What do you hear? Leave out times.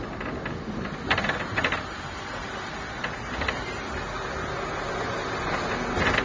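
Hong Kong double-decker tram running along its street tracks, heard from on board: a steady low rumble with irregular clacks and rattles of the wheels and car body.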